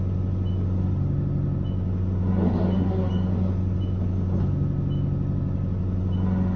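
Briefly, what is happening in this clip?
City bus engine idling steadily while the bus stands, heard from inside the passenger cabin.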